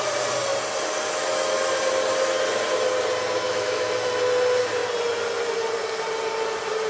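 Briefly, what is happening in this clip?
Union BFT125/5 horizontal boring machine's table feed drive running as the table traverses in and out on feed: a steady motor whine.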